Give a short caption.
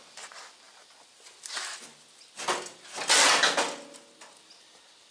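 Steel firewall panel of a 1930 Ford Model A cab being wrenched and levered free.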